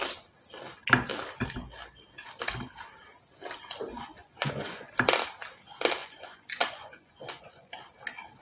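Crunching and chewing of crispy fried pork and fried chicken close to the microphone, mixed with a fork scraping and clinking on a china plate. The sounds come in short, irregular crackly bursts.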